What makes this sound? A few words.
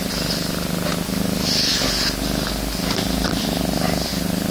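cat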